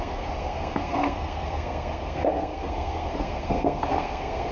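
Knocks and scuffs of a person moving through a narrow tunnel, a handful of sharp knocks with the loudest about two seconds in, over a steady low rumble.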